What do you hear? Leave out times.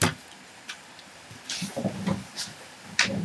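Scattered sharp clicks and knocks, about half a dozen, with short rustles between them, as a person shifts in a chair and handles small objects.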